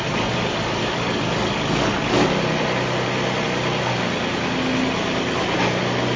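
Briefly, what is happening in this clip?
Mini excavator's engine running steadily as the machine creeps forward on its tracks.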